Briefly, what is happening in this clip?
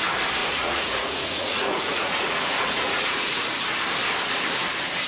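Vactor truck's vacuum hose and high-pressure water-jetting equipment running in a culvert: a loud, steady rushing hiss of suction and jetted water.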